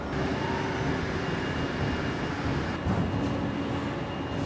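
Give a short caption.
Sheet-metal factory machinery running: a steady mechanical hum and noise.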